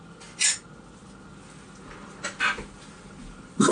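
Handling noise from unpacking a guitar kit's bridge and pickup: a few short rustles of packaging, with a louder knock just before the end.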